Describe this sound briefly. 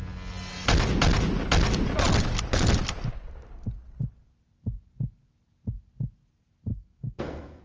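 Film soundtrack effects.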